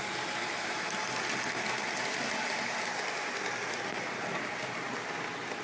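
LGB Uintah G-scale model steam locomotive running on its track with no engine sound, because its sound board is faulty. All that is heard is the steady whirr of its motor and wheels on the rails, which swells as it passes close, with a few sharp clicks.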